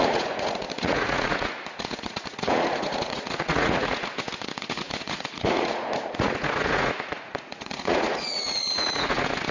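Aerial fireworks bursting in quick succession, a sharp bang about every second or so, with crackling between the bangs. Near the end a short whistle sounds, dropping slightly in pitch.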